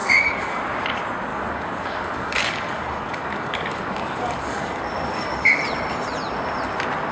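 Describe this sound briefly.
Inline roller hockey play on a rink: a steady din of skate wheels rolling and players moving, broken by scattered sharp clacks of sticks and puck.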